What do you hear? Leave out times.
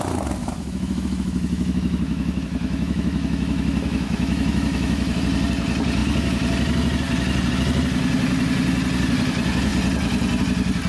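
Royal Enfield Interceptor 650's parallel-twin engine idling steadily through its twin exhausts.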